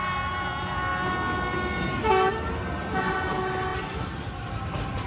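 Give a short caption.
Horn of a D19E diesel-electric locomotive sounding over the low rumble of the passing train.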